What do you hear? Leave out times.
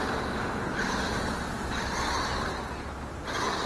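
WLtoys Crawler King 6x6 RC truck driving on asphalt.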